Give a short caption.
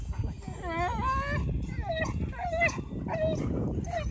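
Dogs barking and yipping over and over in short, pitched calls.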